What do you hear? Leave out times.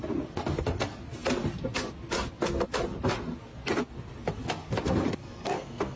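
Apples, and later eggs, being set into clear plastic refrigerator storage bins: a dense, uneven run of knocks and clicks of hard items and plastic against plastic.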